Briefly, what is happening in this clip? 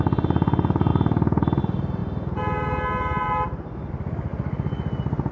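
Exhaust of a 2021 Honda CB350 RS's air-cooled single-cylinder engine, recorded close while riding in slow city traffic.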